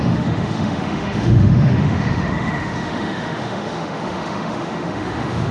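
Whiteboard eraser rubbing and scrubbing across a whiteboard, a continuous rough rumbling noise that swells twice early in the stroke, with a faint thin squeak near the middle.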